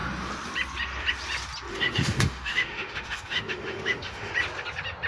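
American robin giving repeated short, sharp alarm calls, about two or three a second: a parent bird agitated by a snake raiding its nest. A brief thump comes about two seconds in.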